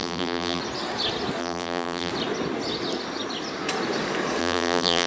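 Small birds chirping repeatedly in short, quick, falling calls over a steady background hum of the street and terraces.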